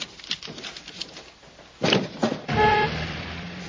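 Street traffic from a film soundtrack: a vehicle engine rumbling and a car horn sounding once, held for about a second, in the second half.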